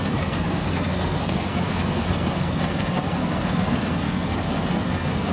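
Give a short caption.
Kubota DC-105X combine harvester running steadily at work: a deep, even diesel engine hum under a dense mechanical din.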